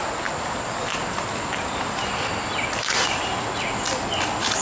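Insects droning at one steady high pitch, with a few sharp scuffs like footsteps on pavement; the loudest is a cluster about three seconds in.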